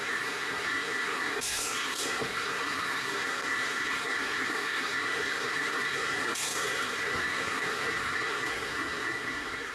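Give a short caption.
Electric water pump starting up.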